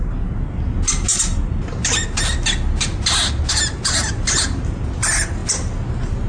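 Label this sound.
hamster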